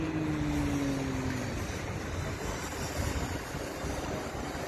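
Steady outdoor rumble of road traffic. A held tone sounds over it for the first two seconds, falling slightly in pitch.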